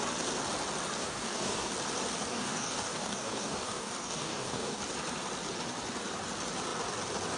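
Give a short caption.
Aster LNER B1 gauge 1 live steam locomotive running fast with a passenger train.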